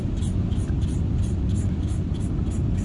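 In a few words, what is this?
paintbrush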